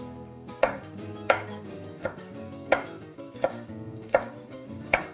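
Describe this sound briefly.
Chef's knife slicing a fresh red chili pepper on a wooden cutting board.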